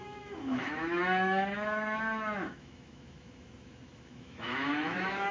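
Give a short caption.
Cows mooing loudly.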